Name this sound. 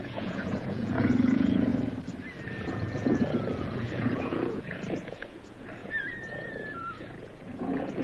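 lion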